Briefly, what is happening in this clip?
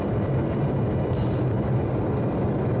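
Cabin noise of an Embraer 170 on its takeoff run: the twin CF34 turbofan engines run steadily.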